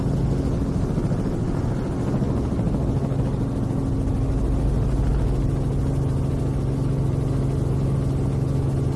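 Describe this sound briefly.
Helicopter heard from inside its cabin: a steady engine and rotor drone, a constant low hum with a few held higher tones, unchanging throughout.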